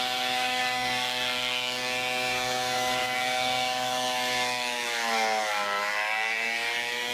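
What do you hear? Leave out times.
DeWalt benchtop thickness planer and shop vac running together, with the vac drawing planer chips through a homemade cyclone separator.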